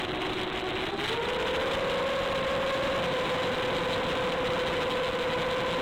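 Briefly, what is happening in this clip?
Electric motor and propeller of an FPV radio-controlled plane heard through the onboard microphone: a steady whine under loud wind rush.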